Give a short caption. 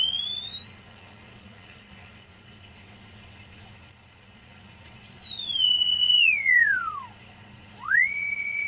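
Piezo buzzer driven with swept tones: a thin whistle glides down from very high to low.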